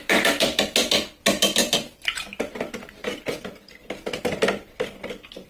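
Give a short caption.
A hand stirring and squeezing cut noni fruit in water and molasses inside a glass jar: irregular sloshing and squelching.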